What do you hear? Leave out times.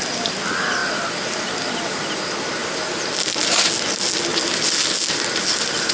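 Open wood fire crackling.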